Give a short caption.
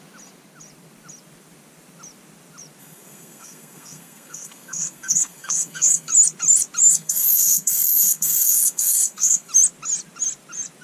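Eurasian hoopoe nestlings begging from inside the nest cavity.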